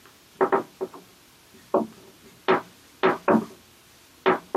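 Dry-erase marker tapping and scraping against a whiteboard while writing: a string of faint short ticks, irregularly spaced, some in quick pairs.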